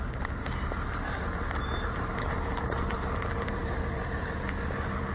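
Steady low rumble and hiss of outdoor background noise, with faint irregular taps of footsteps on a concrete sidewalk.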